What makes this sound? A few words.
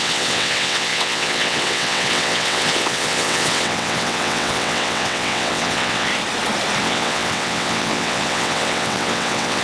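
rain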